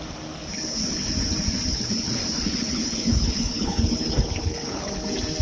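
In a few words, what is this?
insects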